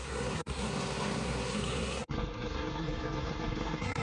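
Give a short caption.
John Deere 5210 tractor's diesel engine working hard under heavy load as it strains to drag a stuck, loaded trolley on a chain.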